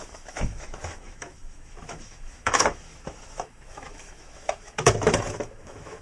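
Torn cardboard and paper packaging being handled and crumpled, with scattered rustles and scrapes and two louder rustling bursts, about two and a half and four and a half seconds in.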